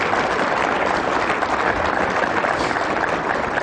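Audience applauding, a steady dense clapping of many hands that eases off slightly near the end.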